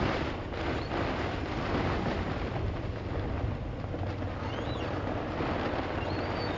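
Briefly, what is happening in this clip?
Microburst storm wind gusting hard, rumbling against the microphone, with a steady hiss of wind-driven rain and spray.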